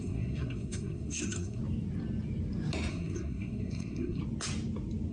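Close mouth sounds of someone eating ramen noodles in broth: quiet chewing with a few short wet smacks and slurps as noodles are sucked in, the sharpest about two and a half seconds in.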